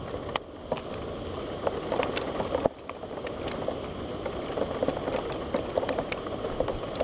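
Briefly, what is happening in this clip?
Rain falling steadily, with many sharp ticks of drops striking the window glass; it drops away briefly a few times.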